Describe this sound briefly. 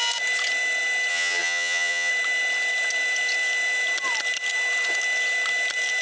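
Sped-up workshop sound of oak battens being fixed to a plywood cabinet side: a dense run of quick clicks and knocks.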